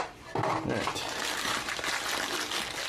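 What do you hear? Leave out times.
Thin plastic bag crinkling and rustling steadily in gloved hands as a new wheel hub bearing is unwrapped from it.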